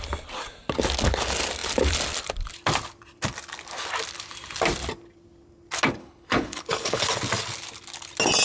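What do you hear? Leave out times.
Hands handling packaging and parts.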